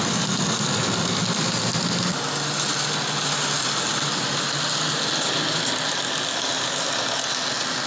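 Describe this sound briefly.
N scale model trains running on the layout.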